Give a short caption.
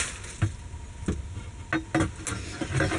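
Scattered sharp clicks and knocks with rustling of dry leaves and old wood, like steps and handling in a cramped wooden outhouse.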